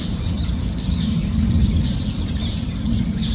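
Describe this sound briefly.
Many small songbirds chirping and twittering continuously over a steady low rumble of outdoor ambience.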